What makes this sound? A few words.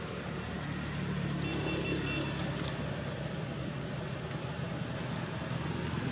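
traffic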